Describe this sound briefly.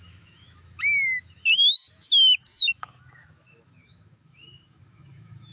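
Oriental magpie-robin (kacer) singing.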